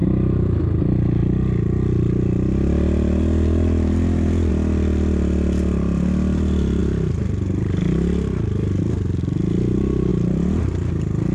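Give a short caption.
250 cc enduro motorcycle engine running in first gear through snow, its revs rising and falling with the throttle.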